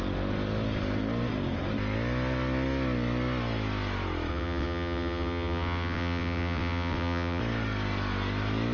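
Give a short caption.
Dirt bike engine under way.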